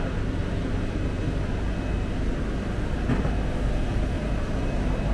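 Steady low rumble of running machinery with a faint steady whine above it, and a single short knock about three and a half seconds in.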